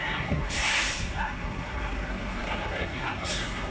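Heavy truck engines running with a low rumble, cut by a loud burst of air-brake hiss about a second in, lasting about half a second, and a shorter hiss near the end.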